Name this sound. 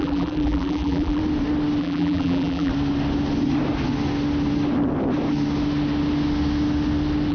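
motorcycle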